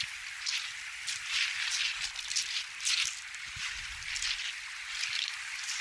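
A shallow river bubbling over stones as it runs across a shingle beach: a steady rushing hiss broken by many quick little splashes and gurgles.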